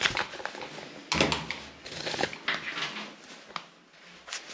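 Rustling and several short knocks from things being handled, the loudest knock about one and a half seconds in.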